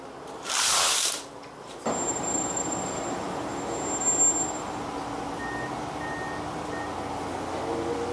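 Heavy construction machinery at an excavation site, an excavator and a drilling rig, working in a steady mechanical din, with three short high beeps about five and a half seconds in and an engine tone coming in near the end. About half a second in, a loud brief burst of noise comes first.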